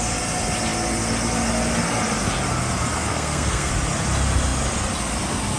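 Street traffic: a motor vehicle's engine running nearby over a steady hum of road noise.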